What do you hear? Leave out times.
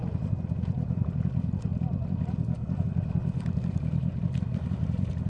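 Boat motor running steadily as a low rumble.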